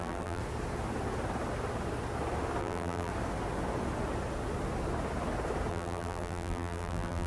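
Sikorsky SH-60J Seahawk helicopter hovering low: a steady rush of its main rotor and twin T700 turboshaft engines, with a constant low hum underneath.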